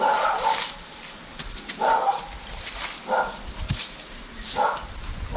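A dog barking several times, about five short barks at irregular intervals.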